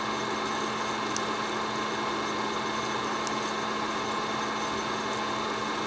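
Recorded sound of a Fresh Roast SR540 hot-air coffee roaster, its fan running steadily, with two sharp popcorn-like pops about two seconds apart as the beans go through first crack.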